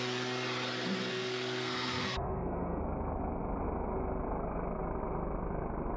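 A motor vehicle's engine running steadily. About two seconds in, the sound changes abruptly to a duller, noisier run.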